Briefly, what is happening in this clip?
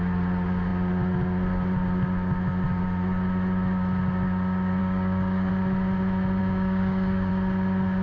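Small youth ATV engine running at high, steady revs, heard close up from the quad itself over a constant rush of noise.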